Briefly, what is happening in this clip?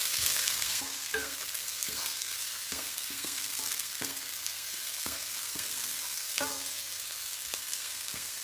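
Food sizzling in hot oil in a pan while a spatula stirs it, with scattered clicks and scrapes of the spatula against the pan.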